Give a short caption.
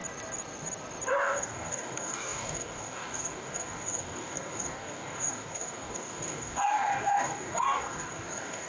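Dogs barking in short, separate barks at irregular intervals, some singly and some in quick runs of two or three. A steady high-pitched tone runs underneath.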